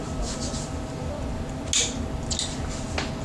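A few isolated clicks over a faint steady hum: one sharp click about one and a half seconds in and two softer ticks after it, then a short breathy hiss just before the end.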